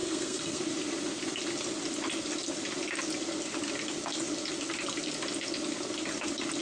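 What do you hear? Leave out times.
Pieces of smoked pork jowl frying in hot oil: a steady bubbling sizzle with frequent sharp pops and crackles.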